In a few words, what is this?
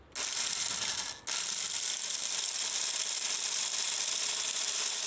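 electric drill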